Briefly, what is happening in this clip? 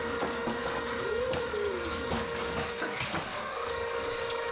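Electric drain-cleaning machine running a long cable down a grease-clogged kitchen drain line.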